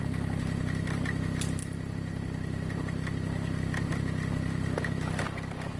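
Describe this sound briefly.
Snowmobile engine idling steadily.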